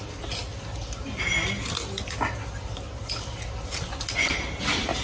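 Scissors snipping through a crocodile's scaly belly hide, a run of irregular sharp cuts as the blades work along the body.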